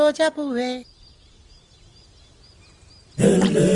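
A man's voice in short, drawn-out pitched syllables that stop about a second in. Then a quiet stretch with faint high chirps, and near the end a loud, rough vocal sound begins.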